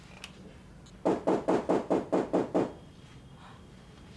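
Knocking on a door: a quick series of about eight raps, roughly five a second, starting about a second in.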